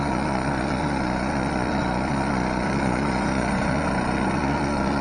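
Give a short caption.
Hudson Little Oscar band sawmill sawing through a red oak log: its small gasoline engine runs steadily under load while the band blade cuts along the length of the log.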